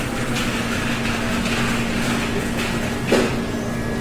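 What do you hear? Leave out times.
Background noise of a quick-service food and drink area: a steady hum.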